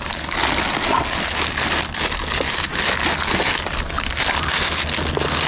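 Gloved hands rummaging through a camouflage blind bag packed with gear. Fabric and packaging rustle and crinkle, with irregular scrapes and small clicks.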